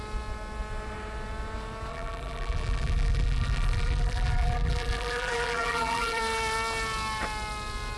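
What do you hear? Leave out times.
RC model plane's motor and propeller whining overhead, several tones at once.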